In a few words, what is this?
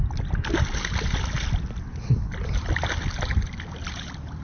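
fish splash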